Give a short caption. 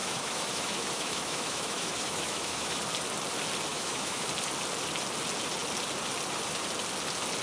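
Steady rain falling: an even hiss of drops with occasional faint, distinct drop ticks, unchanging throughout.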